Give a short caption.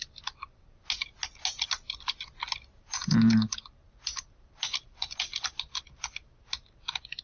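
Typing on a computer keyboard: irregular bursts of quick keystroke clicks with short pauses between words.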